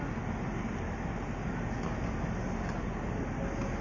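Steady running noise of a JR West 225 series train standing at a station platform with its doors open, with a few sharp clicks of passengers' footsteps as they step aboard.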